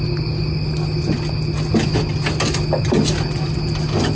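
Steady chirring of night insects over a low hum, broken by a few short sounds from the playing puppies, the loudest about three seconds in.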